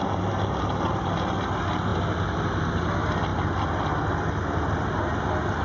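TBM-3 Avenger's twin-row radial piston engine and propeller running in flight, a steady, loud, low drone that holds its level.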